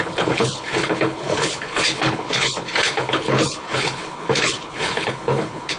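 Sewer inspection camera's push rod being fed off its reel into the line, with irregular clunks and rattles several times a second.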